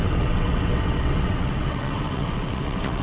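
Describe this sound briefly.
Refrigeration unit of a POLAIR commercial refrigerated cabinet running.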